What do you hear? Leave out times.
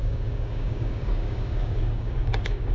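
Steady low rumble of wind buffeting and tyre-on-pavement road noise, picked up by a camera riding on a moving bicycle. A few small clicks and rattles from the bike come through.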